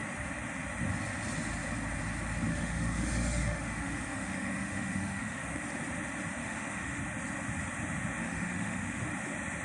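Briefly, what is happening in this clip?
Car cabin noise while driving on a wet road: steady engine and tyre noise, heard from inside the car.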